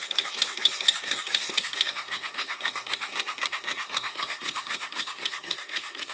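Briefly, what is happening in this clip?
Miniature alcohol-fired live-steam beam engine running at speed: a fast, even chuffing and clicking from its cylinder and linkage.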